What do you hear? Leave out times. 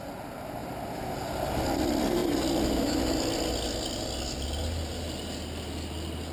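A truck passing on the road.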